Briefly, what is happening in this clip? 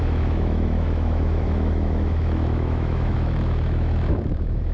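Piper Cherokee's piston engine and propeller running steadily, a low hum under a constant rush of air noise, picked up by a camera on the tail stabilator.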